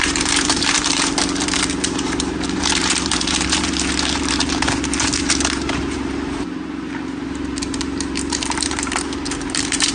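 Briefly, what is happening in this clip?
Crinkly plastic wrappers being handled and crumpled.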